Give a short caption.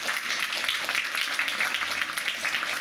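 Audience applauding: many hands clapping, starting abruptly right at the outset and carrying on steadily, loud against the room.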